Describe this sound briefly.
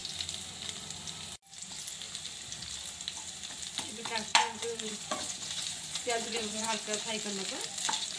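Green capsicum and onion pieces sizzling and crackling in hot oil in a kadai.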